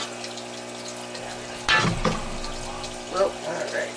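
Splashing in an aquarium as something is put into the water: two sharp splashes about a third of a second apart near the middle, then water settling, over a low steady hum.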